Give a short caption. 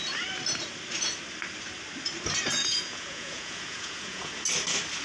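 Light metallic clinks and taps as motorcycle engine parts are handled and fitted by hand.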